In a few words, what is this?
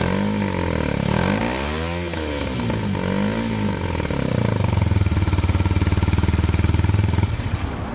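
motorcycle exhaust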